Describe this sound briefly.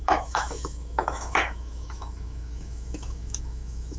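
Silicone pop-it fidget toy bubbles being pushed through one after another with the fingertips, each giving a sharp pop. A few scattered pops first.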